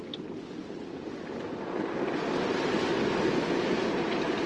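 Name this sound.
wind and surf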